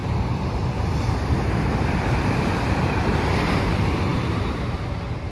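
Small surf washing onto a sandy beach, one wave swelling about one and a half seconds in, peaking near the middle and easing off, with wind buffeting the microphone.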